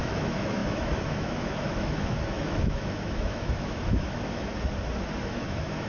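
Steady background hiss and rumble of the recording microphone, with two soft low thumps about three and four seconds in.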